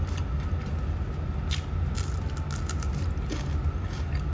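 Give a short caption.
Close-miked chewing: irregular mouth clicks and smacks of someone eating, over a steady low hum.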